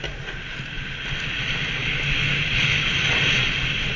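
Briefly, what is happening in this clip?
Edges hissing and scraping over groomed snow during a fast downhill run, with wind buffeting the camera's microphone as a low rumble.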